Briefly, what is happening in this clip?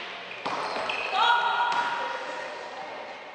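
Women's indoor volleyball in play: sharp ball strikes, with short high-pitched squeaks and players' calls on the court, echoing in a large hall.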